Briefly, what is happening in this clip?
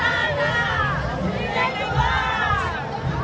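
A large marching crowd of demonstrators, many voices shouting and chanting at once.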